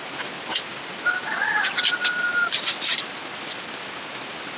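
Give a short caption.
A small knife scraping and cutting into the bark of a lychee branch in short strokes.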